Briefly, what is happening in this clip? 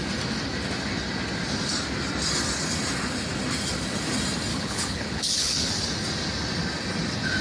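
Freight train backing up slowly, its boxcars and covered hoppers rolling past with a steady rumble and clatter of wheels on rail.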